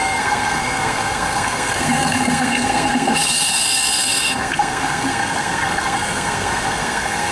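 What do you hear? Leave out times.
Scuba diver's breathing heard underwater.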